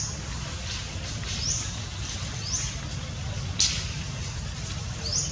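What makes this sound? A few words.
bird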